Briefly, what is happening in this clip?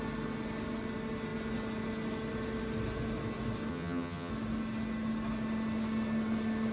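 Hydraulic scrap metal baler's power unit running with a steady hum.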